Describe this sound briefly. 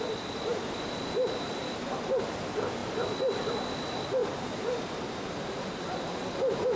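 Distant dogs barking in short runs of quick barks, with single barks between, over a faint steady high insect trill and outdoor hiss.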